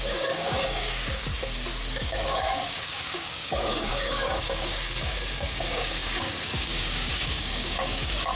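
Sliced onion, garlic, ginger and tomato sizzling in hot oil in a metal pot while being stirred, the spoon scraping and clicking against the pot again and again over a steady frying hiss.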